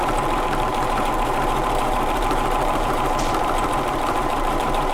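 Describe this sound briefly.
Bernina domestic sewing machine running at speed while free-motion quilting.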